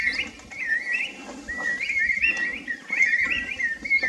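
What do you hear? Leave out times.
A songbird singing: a near-continuous string of short, rapid warbled phrases, repeated over and over with only brief breaks.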